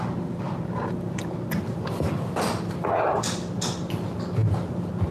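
Someone biting and chewing a mouthful of food, with scattered crunchy clicks and short rustling noises, and a couple of low knocks near the end as she moves. A faint steady hum runs underneath.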